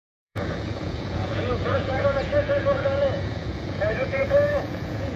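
Silence for about a second, then a steady low rumble of vehicle engines with men's voices talking over it.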